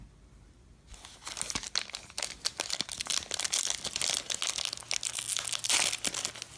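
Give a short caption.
A foil Pokémon VS booster pack crinkling and tearing as it is opened by hand.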